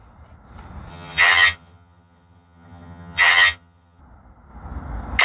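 Camera shutter sound from a drone controller app, clicking three times about two seconds apart as the drone takes one photo after another for a timed interval sequence (hyperlapse).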